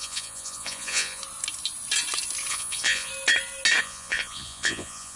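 Whole spices (cinnamon, cloves and cardamom) sizzling in hot coconut oil in a wide metal uruli, being roasted in the oil. A perforated steel skimmer stirs them and scrapes and clinks against the pan bottom about six times in the second half.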